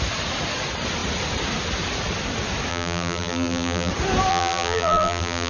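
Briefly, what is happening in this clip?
Large waterfall in heavy flow, a steady loud rush of churning water, with wind buffeting the microphone.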